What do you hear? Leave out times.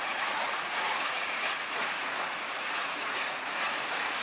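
Freight train of open-top coal wagons rolling past, wheels clattering steadily over rail joints and points.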